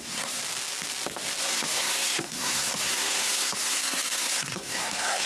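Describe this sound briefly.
Aerial fireworks bursting overhead: a rapid, irregular string of sharp bangs over a continuous hiss.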